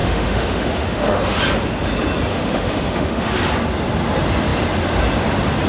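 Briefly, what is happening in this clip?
Freight train cars rolling past close by: a steady rumble of steel wheels on rail with clickety-clack over the rail joints, and a few sharper clanks along the way.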